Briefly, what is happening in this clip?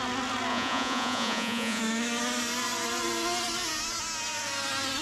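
Gasoline-powered RC powerboat with a small converted chainsaw engine running on the water: a steady, buzzing engine note that wavers slightly in pitch.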